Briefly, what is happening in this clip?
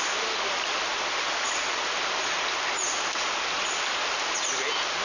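Steady rush of river water running over rocks.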